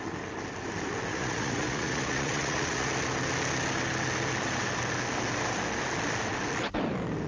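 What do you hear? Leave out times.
The radial engine of a Vultee V-1A monoplane runs steadily, propeller turning, in a continuous engine drone.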